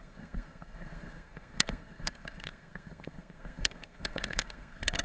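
Mountain bike running fast down a bumpy dirt trail: tyres rolling over dirt with scattered sharp rattles and clatters from the bike over bumps, the densest clatter about four and a half seconds in. Low wind rumble on the helmet camera's microphone.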